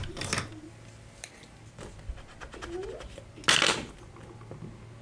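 A pencil eraser rubbing out a written number on a paper worksheet, with faint scratches. Just under four seconds in, a hand sweeps quickly across the sheet in one short, loud rustle.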